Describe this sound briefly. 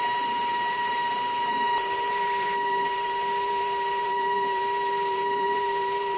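High-frequency spindle of a DATRON M8Cube CNC milling machine running at constant speed with a steady high whine, while a fine engraving cutter engraves lettering into an aluminium panel. A hiss from the cutting breaks off and starts again many times as the tool moves between strokes.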